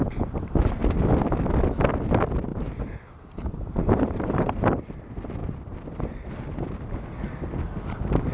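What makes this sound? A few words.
wind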